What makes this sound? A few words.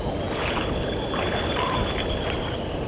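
water splashing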